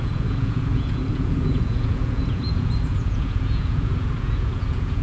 heiligenhaus, wiel, traktor
traktor des wieler bauern, nachmittags
soundmap: nrw
project: social ambiences/ listen to the people - in & outdoor nearfield recordings
wiel, bauernhof